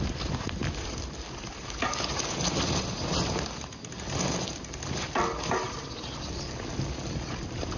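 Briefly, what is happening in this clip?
Mountain bike being ridden over rough ground: a steady low rumble of tyres and wind with a handful of sharp clicks and knocks from the bike.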